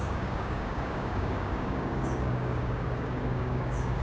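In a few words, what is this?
bird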